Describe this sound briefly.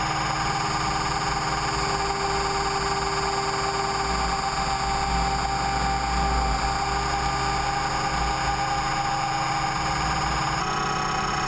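Electric RC helicopter (Align T-Rex 550E) heard from its onboard camera: a steady whine from the electric motor and drive gears over the rotor noise.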